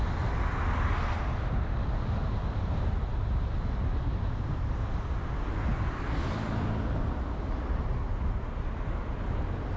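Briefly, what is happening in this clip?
Car driving along a road: a steady low rumble of engine and tyres.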